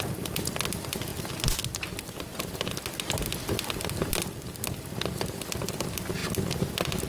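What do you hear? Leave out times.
A freshly lit wood fire of split kindling and newspaper catching.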